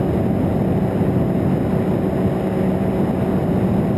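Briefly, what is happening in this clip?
Weight-shift microlight trike in flight: the steady drone of its engine and rear pusher propeller, mixed with the rush of wind through the open cockpit.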